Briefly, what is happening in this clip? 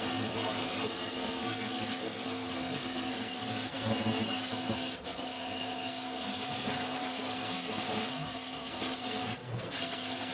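Ryobi 1600 PSI electric pressure washer running, its motor and pump giving a steady whine over the hiss of the water jet on concrete.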